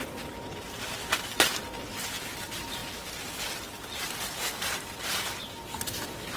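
Large zucchini leaves and stems rustling as they are lifted and handled, with two sharp clicks a little over a second in. A faint steady high tone sits in the background.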